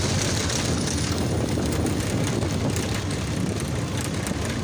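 A small roller coaster train running along its steel track: a steady rumble with a rush of air as the car moves.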